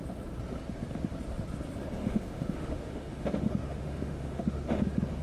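Low wind rumble on the microphone, with scattered soft knocks, most of them in the second half.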